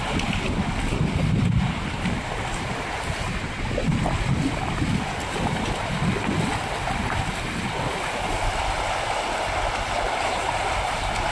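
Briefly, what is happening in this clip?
Shallow river running steadily over stones.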